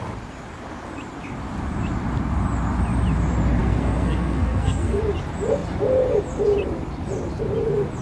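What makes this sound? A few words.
pigeon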